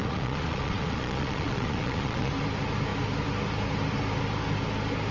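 Diet cola pouring from a can into a hot frying pan of chicken and vegetables, hissing and fizzing steadily as it foams, over a low steady hum.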